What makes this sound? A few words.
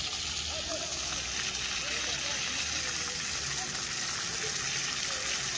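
fountain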